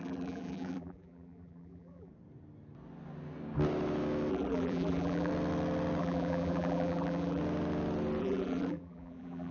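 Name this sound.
ship horn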